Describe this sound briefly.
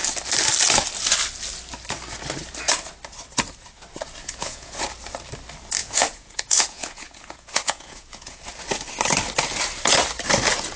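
A blind box's black foil bag being torn open and crinkled by hand, with cardboard box flaps being handled: an irregular string of rips and crackles.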